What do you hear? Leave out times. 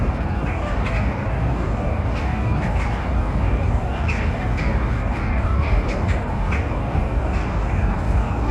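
Distant morning birdsong: many birds giving short, scattered calls over a steady low background rumble of outdoor ambience.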